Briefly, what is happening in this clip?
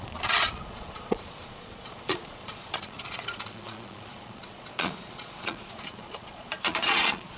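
Scattered knocks and clinks of camp cookware and gear being handled.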